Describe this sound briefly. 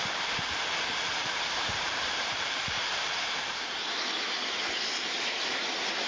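Steam locomotive 34053 'Sir Keith Park', a Bulleid Battle of Britain class 4-6-2, hissing steam steadily and loudly.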